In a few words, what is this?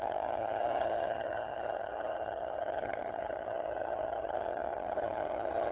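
RC car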